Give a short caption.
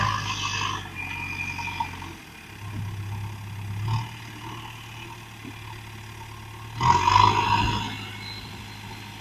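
Diesel engine of a JCB 3DX backhoe loader running steadily as the machine drives across a field, a low hum heard from a distance.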